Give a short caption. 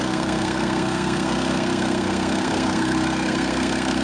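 Petrol-engine inflator fan running steadily, blowing cold air into a hot-air balloon envelope during cold inflation.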